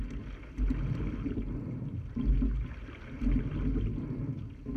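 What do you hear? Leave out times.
A single sculling shell moving through the water.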